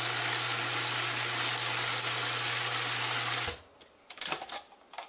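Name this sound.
food processor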